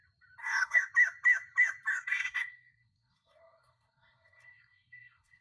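Female white-crested laughingthrush calling: a loud burst of about eight rapid notes lasting about two seconds, then a few softer calls.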